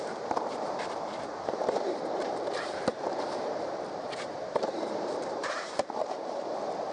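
Soft tennis rally: sharp cracks of rackets striking the soft rubber ball, a serve at the start and further hits about two and a half, four and a half and five and a half seconds in, over a steady background din.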